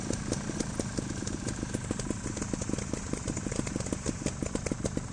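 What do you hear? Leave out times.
Trials motorcycle's single-cylinder engine idling steadily with an even, rapid putter.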